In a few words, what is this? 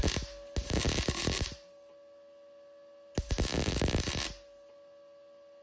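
MIG welder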